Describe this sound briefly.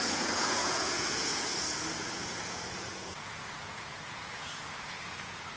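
An Embraer E145 regional jet passes low overhead on landing approach.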